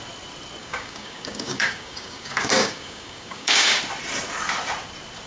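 AAA batteries being pressed into the plastic battery compartment of a toy remote-control transmitter: a few light clicks about a half, one and a half and two and a half seconds in, then a louder handling noise lasting about half a second near three and a half seconds in.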